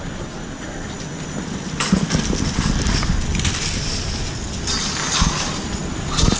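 Rustle and knocks from a handheld camera being carried on foot over a steady rushing hiss that gets louder about two seconds in, then a glass door being pushed open near the end.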